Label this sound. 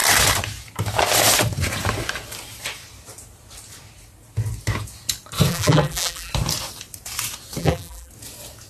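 plastic wrapping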